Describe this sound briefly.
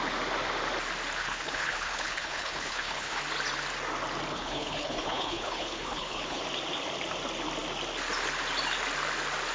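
A creek flowing, a steady rush and babble of water whose tone shifts abruptly a few times.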